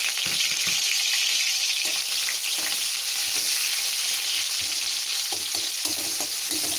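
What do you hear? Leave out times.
Chopped onions sizzling in hot oil in a steel kadai.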